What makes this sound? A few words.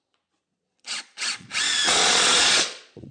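cordless drill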